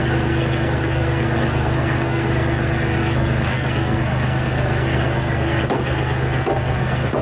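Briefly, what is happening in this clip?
Diesel tractor engine idling steadily.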